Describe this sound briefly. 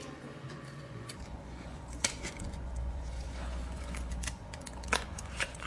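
Scattered small clicks and ticks of hand tools on a OnePlus 3T's broken screen as it is separated and removed from the phone. The clicks come irregularly.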